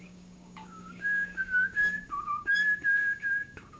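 A person whistling a short tune of held notes that step up and down, starting about a second in, over a faint steady low hum.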